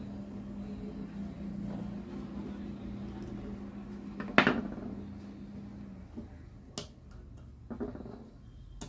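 Small clicks and taps of a metal contact strip being pressed into an opened plastic trigger switch from a demolition hammer, the loudest sharp click about four seconds in. A steady low hum runs underneath and stops about six seconds in.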